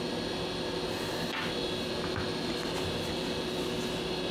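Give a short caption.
Steady electrical hum and fan-like hiss of workshop equipment, with a few fixed tones.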